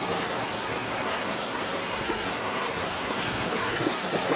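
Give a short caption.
Waterfall roaring: a steady rush of falling white water, with a few faint clicks.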